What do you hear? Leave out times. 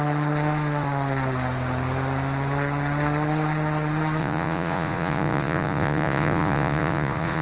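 Electric motors and propellers of a multirotor FPV drone, heard from on board.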